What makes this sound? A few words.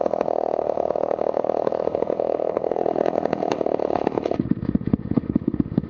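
chainsaw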